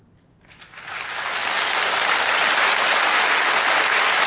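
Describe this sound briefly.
Theatre audience applauding.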